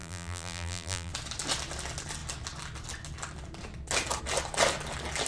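Plastic cello pack wrappers from Prizm football card packs rustling and clicking quickly as they are handled, then a louder crinkling as a pack is torn open near the end.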